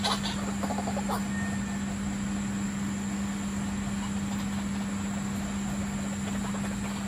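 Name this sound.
waterhen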